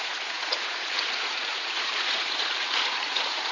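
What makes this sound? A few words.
running water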